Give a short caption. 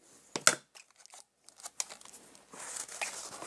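Paper rustling and crinkling in irregular bursts as hands press and smooth decoupage paper onto a ring binder, with a few sharp clicks and knocks in between.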